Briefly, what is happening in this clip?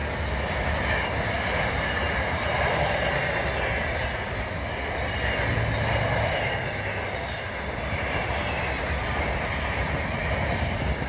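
Freight train passing close at speed.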